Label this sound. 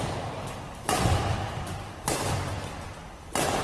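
badminton racket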